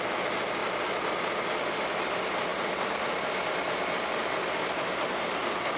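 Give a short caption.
Diesel locomotive engine running steadily as the locomotive eases up to a passenger coach for coupling, with a single sharp knock late on as the couplers meet.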